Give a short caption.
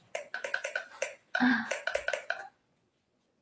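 A quick run of clicks.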